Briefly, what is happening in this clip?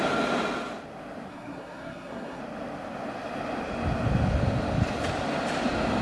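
Alstom Citadis trams running past close by on street track: a steady rolling rumble with a thin, steady high whine from the drive.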